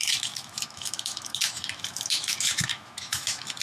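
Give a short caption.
Aluminum foil being peeled off a wire armature, crinkling and crackling in quick irregular bursts.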